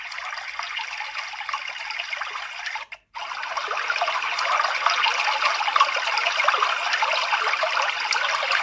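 Demo audio played through the TCL 40 NXTPAPER's stereo speakers: a steady, water-like noise with no bass. It drops out briefly about two and a half seconds in, comes back louder, and stops just before the end.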